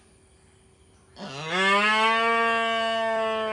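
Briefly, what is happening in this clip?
A young calf mooing.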